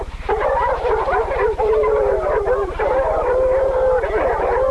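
Several dogs howling and whining together, with overlapping bending calls and one long held howl near the end, over a steady low electrical hum.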